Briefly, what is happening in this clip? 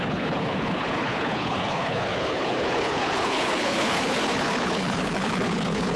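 Jet noise of a B-1B Lancer bomber taking off and climbing away overhead on its four afterburning turbofans.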